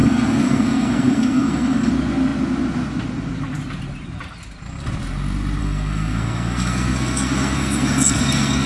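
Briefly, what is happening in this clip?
JCB backhoe loader's diesel engine running hard as the front bucket pushes gravel.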